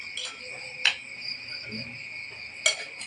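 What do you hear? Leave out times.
Crickets chirping in a steady high chorus, with a few sharp clinks of spoons on plates.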